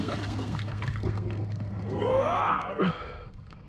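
Water splashing and churning as a northern snakehead thrashes at the surface beside the kayak. About two seconds in comes a drawn-out, excited wordless exclamation, the loudest sound here.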